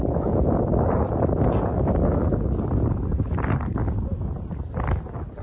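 Wind buffeting the microphone: a loud, steady low rumble with no clear pitch.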